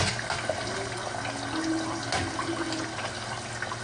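Yam fries bubbling gently in oil in a stainless saucepan during a low-temperature first blanch at about 220 degrees: a steady fizz with scattered small crackles. A few sharp clicks of metal tongs against the pan, the loudest about two seconds in.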